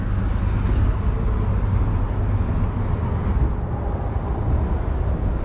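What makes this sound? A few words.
traffic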